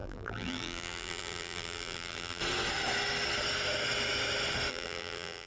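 Shop vacuum starting up about half a second in, its motor whine rising quickly and then running steadily with a rushing of air, as it sucks the diesel out of the fuel filter housing. The sound fades out just before the end.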